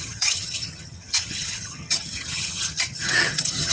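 Hand hoe chopping into grassy soil: four short, sharp strikes about a second apart, each with a brief scrape of blade through earth and grass.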